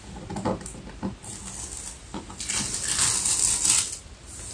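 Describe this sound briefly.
Green plastic stencil being peeled up off a painted wooden sign. A few light taps and rustles come first.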